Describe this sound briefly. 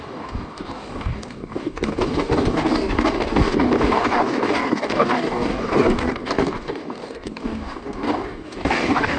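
Decathlon Stilus mountain bike riding a dirt trail: tyres rumbling over the ground with constant small rattles and knocks from the bike.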